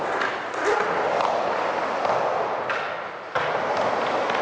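Skateboard wheels rolling loudly on a wooden vert ramp, with several knocks from the board and trucks in the first few seconds. The rolling eases briefly, then comes back suddenly and loud about three and a half seconds in.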